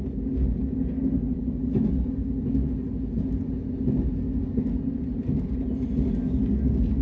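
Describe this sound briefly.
Cabin noise of a KTX high-speed train under way: a steady rumble with a constant low hum running through it.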